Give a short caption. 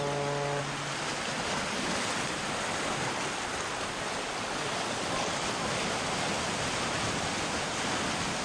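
Steady rush of water and wind.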